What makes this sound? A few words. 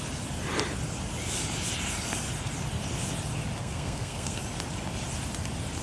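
bonfire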